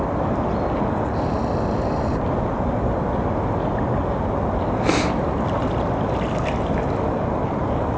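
Shallow stream running steadily over a riffle, with one brief sharp sound about four and a half seconds in.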